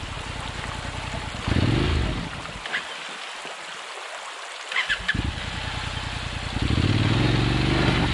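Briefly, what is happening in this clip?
Honda NC750X parallel-twin motorcycle engine running and being revved in surges, over the trickle of a shallow stream.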